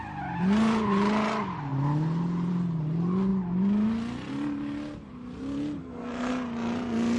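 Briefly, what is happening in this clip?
Race car engine revving up and down, with tyre squeal.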